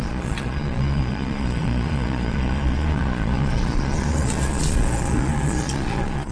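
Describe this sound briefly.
Jet airliner cabin noise.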